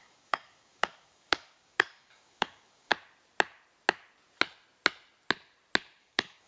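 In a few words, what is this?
hatchet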